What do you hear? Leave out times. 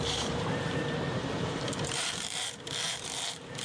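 Steady noise of a sport-fishing boat under way while trolling: engine and churning wake, with a faint steady hum.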